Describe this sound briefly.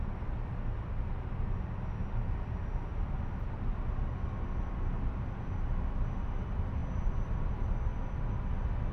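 Running noise inside the motor car of a JR Central 373 series electric train: a continuous low rumble of wheels on rail and running gear, with a faint steady motor hum.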